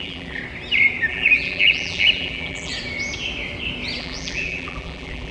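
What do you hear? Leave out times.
Small birds chirping and twittering, some calls coming in quick runs, over a faint steady hum.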